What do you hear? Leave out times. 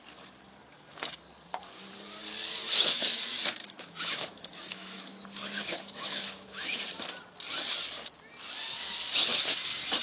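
Axial XR10 radio-controlled rock crawler driving and climbing on rock: short stop-start bursts of electric motor and drivetrain whir, with the tyres scrabbling on stone.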